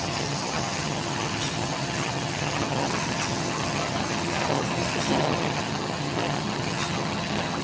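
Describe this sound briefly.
FHS-1050 hot and cold film laminating machine running at production speed, its rollers and drive giving a steady, even mechanical noise with a faint rhythmic clatter.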